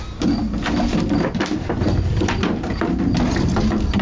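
A Bernese Mountain Dog knocking a clear plastic jug and a plastic ball toy about on a wooden deck: irregular plastic clatters, knocks and scrapes.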